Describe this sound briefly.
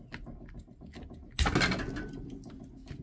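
Hand wire stripper working on a thin wire: a series of small sharp clicks as the wire is set in the jaws.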